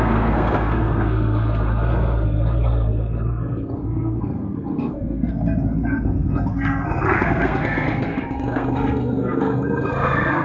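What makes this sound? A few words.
auto rickshaw engine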